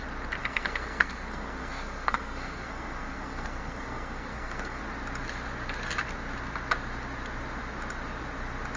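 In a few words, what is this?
computer keyboard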